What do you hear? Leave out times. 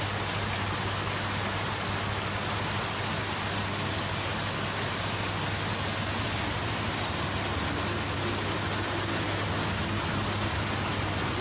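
Aquarium air stone bubbling steadily, its stream of bubbles breaking at the water surface in an even, rain-like hiss, over a constant low hum.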